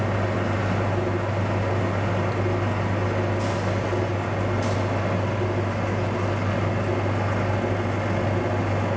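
Vacuum homogenizing emulsifying mixer running: a steady, loud machine drone with a strong deep hum. Two faint high ticks come around three and a half and four and a half seconds in.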